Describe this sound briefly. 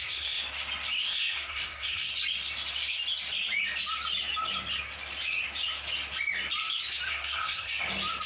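Parrot chicks calling without pause, a dense chatter of many short, high squawks and chirps overlapping one another.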